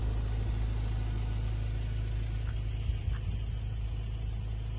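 Pickup truck engine idling steadily, a constant low rumble, under a broad even rush that fits the swollen floodwater flowing past the bridge.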